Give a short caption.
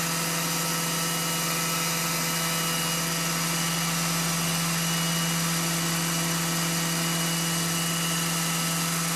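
Roban EC-135 scale RC helicopter's rotors and motor spinning steadily at half throttle with the pitch at −3%, a ground spool-up: an even, unchanging hum with a steady whine over it.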